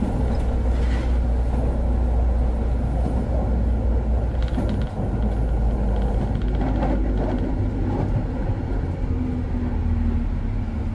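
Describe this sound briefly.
Konstal 105Na tram running along the track, heard from the driver's cab: a steady rumble of wheels on rails and traction motors.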